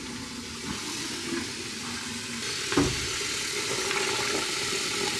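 Kitchen tap running steadily into the plastic tub of a portable washing machine, filling it with warm water. A single short knock about three seconds in.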